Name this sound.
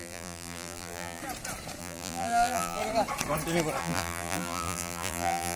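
footsteps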